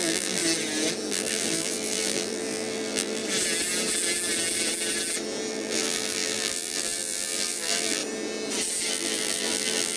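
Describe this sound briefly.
Promed 520 de Luxe electric nail drill running with a steady whine as its bit files a false nail tip on a practice hand. A higher grinding hiss cuts in and out several times as the bit touches and lifts off the nail.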